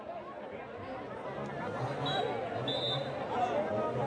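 Spectators chattering around a basketball court, many voices overlapping. A few brief high-pitched tones cut through about two and three seconds in.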